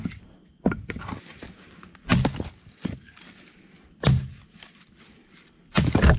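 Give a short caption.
Firewood being split by batoning: a wooden baton knocking a blade through short logs. About a dozen sharp wooden knocks and cracks come at uneven intervals.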